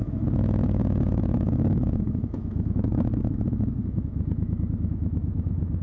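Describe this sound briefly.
Triumph Scrambler 1200 XC's 1200 cc parallel-twin engine from the rider's seat. It runs steadily at cruising revs.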